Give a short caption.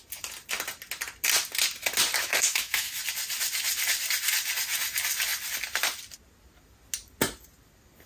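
Slime being worked and mixed by hand with makeup colouring.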